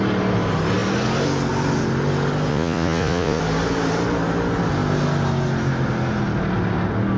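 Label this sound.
race car engine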